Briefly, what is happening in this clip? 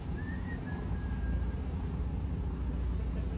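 A boat engine running with a steady low rumble.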